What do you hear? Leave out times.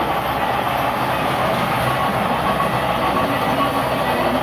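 Model train running on layout track.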